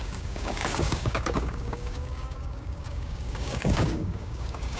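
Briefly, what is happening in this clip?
Plastic garbage bags and loose trash rustling and crinkling in irregular bursts as a gloved hand rummages through a dumpster.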